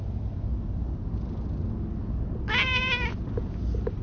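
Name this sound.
cat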